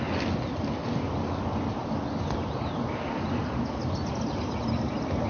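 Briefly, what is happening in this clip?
Outdoor background noise: a steady low rumble.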